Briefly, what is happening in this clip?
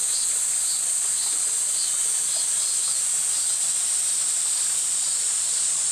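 Forest ambience dominated by a steady, high-pitched insect chorus.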